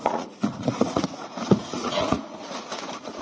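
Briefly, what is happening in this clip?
Cardboard box flaps scraping open and a stiff plastic blister pack crinkling and rustling as it is pulled out, with many short scratchy rustles and taps.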